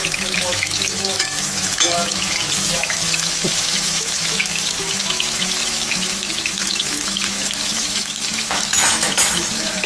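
Chicken-breast and zucchini fritters sizzling and crackling steadily in hot oil in a frying pan, with forks now and then touching the pan as they are turned, and a short clatter about eight and a half seconds in.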